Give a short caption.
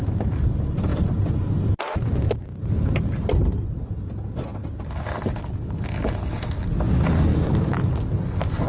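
2003 Nissan Pathfinder's 3.5-litre V6 running at low revs as the SUV crawls over dirt and rock.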